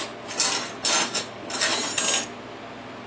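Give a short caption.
A metal spoon clinking and scraping against a stainless steel stockpot as soup is stirred.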